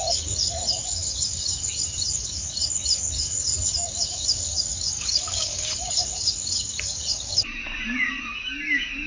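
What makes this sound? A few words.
birds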